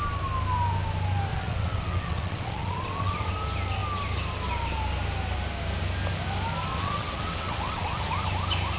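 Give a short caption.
A siren wailing, its pitch sliding slowly up and down.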